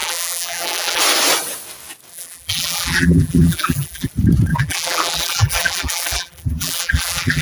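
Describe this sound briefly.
A metal hand trowel scooping and spreading loose white gravel. A soft trickling hiss comes first.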